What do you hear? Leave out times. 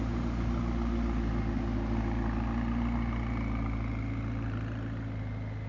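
A sports car accelerating hard.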